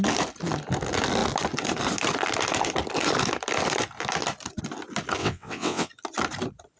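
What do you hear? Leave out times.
Clear plastic action-figure packaging crinkling and crackling as the figure is pulled out of it by hand.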